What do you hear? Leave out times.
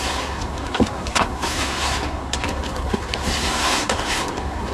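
Gloved hands rummaging through soil in a wheelbarrow to pick out potatoes: about a dozen irregular sharp clicks and knocks over a faint, steady low background.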